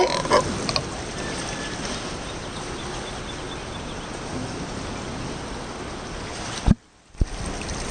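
Steady wash of water lapping around rocks, with short wavering calls from young California sea lions at the start and again near the end. A sharp knock about six and a half seconds in.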